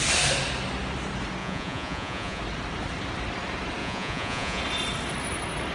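Steady low rumble of city street traffic, with a short hiss about half a second in.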